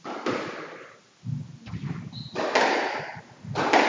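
Squash rally: the ball struck by rackets and hitting the court walls, about four echoing hits roughly a second apart, with a short squeak of a shoe on the court floor midway.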